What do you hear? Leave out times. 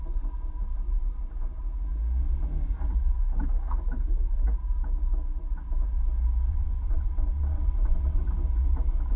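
Low, steady rumble from a Jeep Wrangler driving slowly away along a dirt off-road track, with a thin steady tone running through it.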